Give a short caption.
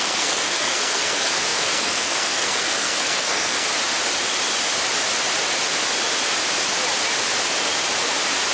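Water released through a concrete dam's open spillway gates, pouring down the dam face into the river below: a loud, steady rush of water.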